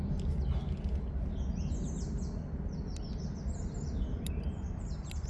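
A songbird sings a run of quick, high, repeated chirps, starting about two seconds in. Under it runs a steady low outdoor background rumble.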